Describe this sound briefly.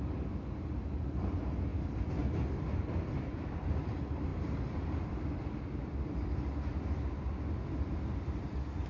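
MTR M-Train heard from inside the passenger car as it pulls away and runs into the tunnel: a steady hum of traction equipment over the noise of wheels on rails.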